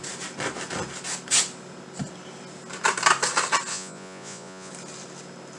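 Soft rustling and rubbing as vinyl window-cling pieces are handled and pressed onto a canvas with the fingers, in a few short bursts about half a second in and again around two and a half seconds in.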